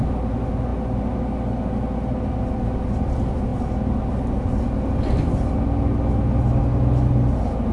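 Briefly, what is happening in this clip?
Solaris Urbino 12 III city bus engine running while the bus drives, a steady drone whose pitch shifts in steps a few times, with a few light clicks and rattles.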